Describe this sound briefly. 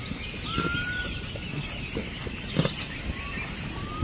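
Outdoor bird chorus.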